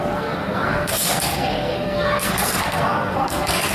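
Longsword blades clashing in three quick flurries about a second apart, with voices calling out between them.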